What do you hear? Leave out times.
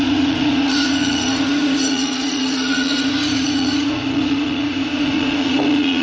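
Electric band saw running with a steady hum as it cuts a large catla fish into steaks, with a few short knocks.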